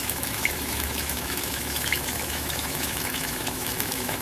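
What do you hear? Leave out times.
Tofu frying in hot oil.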